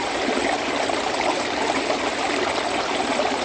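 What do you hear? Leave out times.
Steady trickle of water flowing in a small ditch.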